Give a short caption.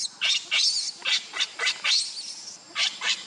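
Infant macaque screaming, in rapid runs of short, shrill, high-pitched squeals broken by a few brief pauses.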